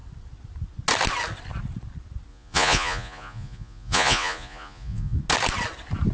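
Glock 43 subcompact 9 mm pistol fired four times, the shots about a second and a half apart.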